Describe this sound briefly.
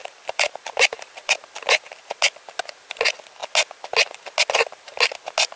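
Embroidery needle and thread going through fabric while long and short stitches are worked.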